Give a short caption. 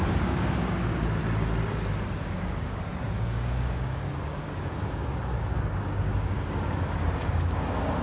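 Road traffic passing.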